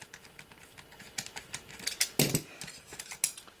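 Irregular light clicks and taps of a screwdriver working the cover screws of an aircraft angle-of-attack sensor's metal housing as the unit is handled, with a louder knock a little past halfway.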